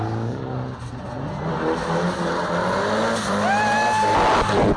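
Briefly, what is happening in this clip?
Cars doing spins and burnouts: engines revving hard, rising and falling again and again, with tyres squealing.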